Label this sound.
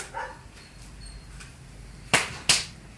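smack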